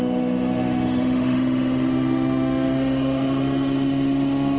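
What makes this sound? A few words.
race car engine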